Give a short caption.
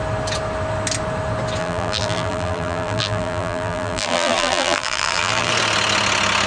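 A steady high tone with a few sharp clicks.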